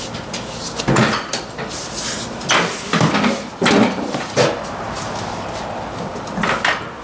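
A 2000-pound solid-core safe on a safe dolly being pushed through a doorway: about six scattered knocks and clunks as the dolly and safe bump and shift, the loudest about halfway through.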